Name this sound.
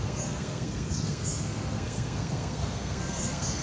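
bird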